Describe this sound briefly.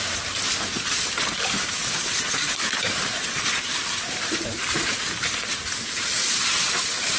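Plov being scooped and stirred in a large kazan: a steady sizzling hiss with scattered clicks and scrapes of the ladle and foil containers.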